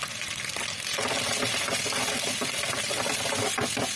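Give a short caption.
Parboiled chicken cubes sizzling as they fry in oil in a nonstick frying pan, with a metal ladle stirring them and clicking against the pan.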